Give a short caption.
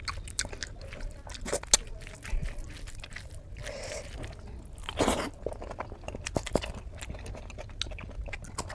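Close-miked eating sounds: a hand mixing rice with dal and vegetables in a steel bowl, and chewing with sharp crunches now and then.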